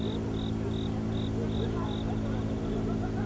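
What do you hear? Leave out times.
An insect chirping.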